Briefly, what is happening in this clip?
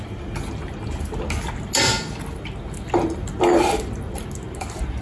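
Hands squishing and kneading sliced beef in a plate of liquid marinade.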